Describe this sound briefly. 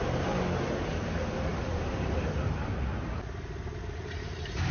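City street traffic: car engines and tyre noise.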